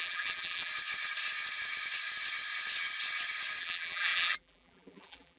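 Bandsaw running as it cuts a curve through a block of softwood: a steady hiss with a high whine. It stops abruptly about two-thirds of the way through.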